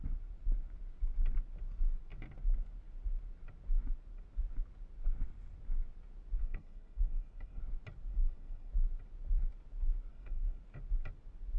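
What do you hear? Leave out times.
Irregular clicks and knocks from a canoe carried overturned on the shoulders along a dirt and rock trail: footfalls and the hull and yoke shifting with each step, over a steady low rumble of handling noise.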